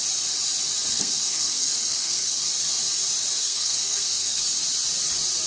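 Steam hissing steadily from a 1941 Robert Stephenson & Hawthorns steam locomotive standing at rest, a constant high-pitched hiss.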